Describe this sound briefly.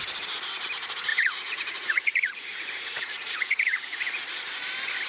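Emperor penguin colony calling: many short, high-pitched calls that sweep in pitch, coming in scattered clusters over a steady din of more distant calls.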